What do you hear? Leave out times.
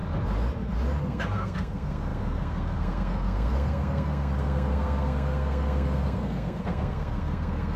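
Crawler bulldozer's diesel engine running hard, heard from inside its open mesh-caged operator's station, its pitch dipping and rising several times as the load changes.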